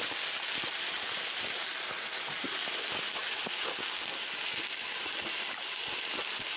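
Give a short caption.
Pork neck steaks and vegetables sizzling on a hot grill pan, a steady frying hiss with fine crackles.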